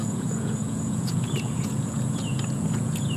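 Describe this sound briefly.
Steady high-pitched chorus of insects such as crickets or katydids.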